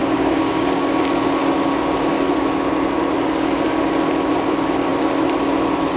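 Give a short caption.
A steady low hum with a few even overtones, over a faint even hiss of eggs and vegetables frying gently in a pan.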